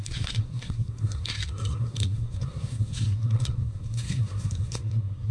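Aluminium foil crinkling, with small clicks and scrapes from a tin can as a wick is pushed into the foil-covered can, over a low steady hum.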